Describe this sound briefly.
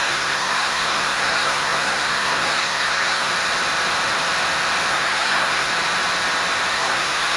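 Quanum Follow Me quadcopter's motors and propellers running in flight: a loud, steady whine of several tones at once, picked up by the camera on board.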